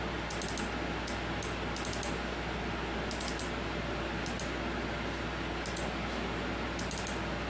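Light clicking at a computer, in small irregular clusters of two or three sharp clicks every second or so, over a steady low hum.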